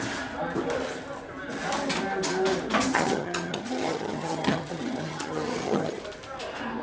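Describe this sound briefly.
Indistinct voices talking, too unclear for the words to be made out.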